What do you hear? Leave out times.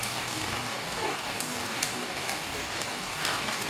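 Light rain falling on puddles and wet pavement: a steady patter scattered with sharp drip ticks.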